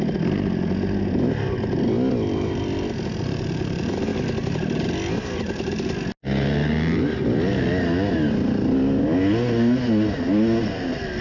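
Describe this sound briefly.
Dirt bike engine revving up and down again and again while riding an off-road trail, heard close up from on board.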